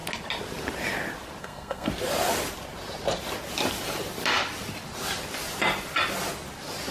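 Purple plastic blade coffee grinder being handled on a countertop while its lid is taken off: scattered short clicks and knocks with soft rubbing between them, the sharpest knock a little under four and a half seconds in.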